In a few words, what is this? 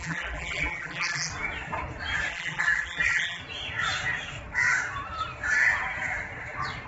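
bird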